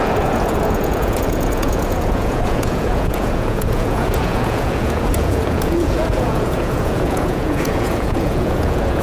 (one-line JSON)
{"title": "munich, main station - train to augsburg", "date": "2011-05-13 12:52:00", "latitude": "48.14", "longitude": "11.56", "timezone": "Europe/Berlin"}